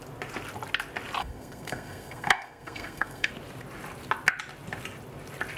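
Hands rubbing turmeric and salt into raw mutton pieces on a glass plate: irregular wet squishing and slapping of the meat, with a few sharper clicks.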